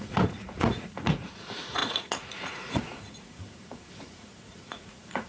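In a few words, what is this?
glass bottle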